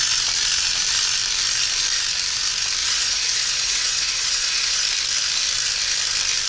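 Gear train and motor of a Black & Decker 4 V cordless screwdriver spun fast by hand through a socket ratchet, making a steady whirring hiss. The motor is being driven as a generator to charge the screwdriver's dead battery.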